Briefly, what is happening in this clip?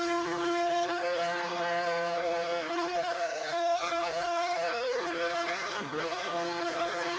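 Electric stick blender running steadily in raw soap batter, a constant high motor whine.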